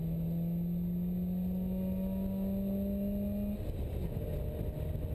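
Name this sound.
car engine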